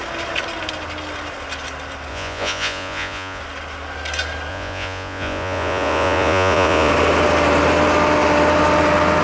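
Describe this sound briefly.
Farm tractor engine running steadily under load while pulling a disc harrow through the soil, with scattered clicks and knocks from the discs working the ground.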